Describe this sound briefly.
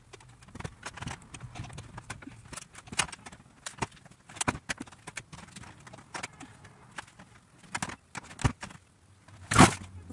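Scattered knocks and clacks of a door being shifted and bumped against its wooden door frame while it is hung on its hinges.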